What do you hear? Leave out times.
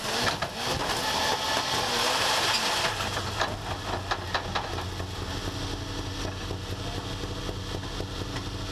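Autocross race car heard from inside the cabin. The engine runs hard at racing speed.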